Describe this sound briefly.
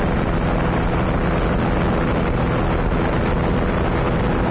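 Ultralight trike's engine running steadily in flight, with heavy wind rush on the microphone.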